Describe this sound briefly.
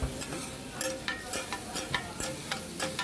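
Two metal spatulas scraping and clacking on a large flat iron griddle as beef, rice and shredded vegetables are tossed, over a steady sizzle.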